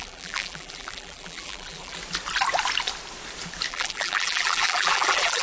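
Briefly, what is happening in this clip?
Hands rinsing a clump of mushrooms in shallow river water, in several bursts of sloshing and splashing, with water trickling and pouring back down as the clump is squeezed.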